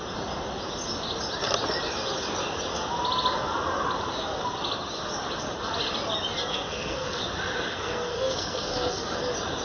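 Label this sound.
birds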